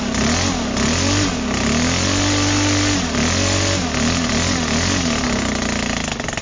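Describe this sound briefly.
Stihl 4-MIX single-cylinder four-stroke engine idling with a fast, even beat.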